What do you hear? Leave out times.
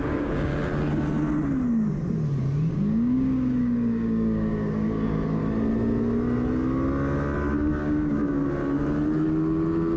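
Kawasaki Ninja 400 parallel-twin race engine heard onboard at high revs, its pitch held steady through long stretches.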